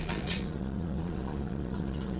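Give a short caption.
Steady low electrical hum.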